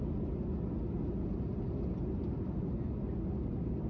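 Steady low rumble of an Airbus A320 rolling along the runway after touchdown, heard from inside the cabin: engine and wheel noise with no breaks.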